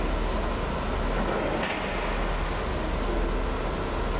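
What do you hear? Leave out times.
Diesel engines of tracked demolition excavators running steadily, a low rumble with a few brief knocks.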